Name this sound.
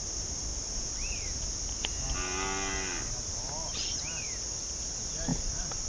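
cattle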